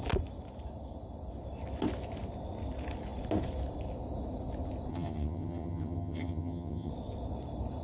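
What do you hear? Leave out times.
Night insects singing in a steady, high-pitched chorus. A few sharp clicks cut across it.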